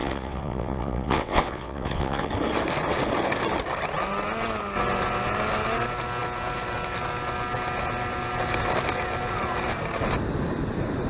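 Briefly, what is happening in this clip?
RC plane heard through its onboard camera over landings: wind rumble and an electric motor whine that rises.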